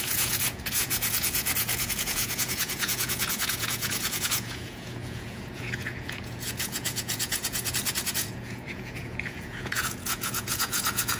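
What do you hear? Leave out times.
Stiff-bristled brush scrubbing a rusty metal bottle opener in quick back-and-forth strokes, wet with cleaning solution, stopping briefly a few times.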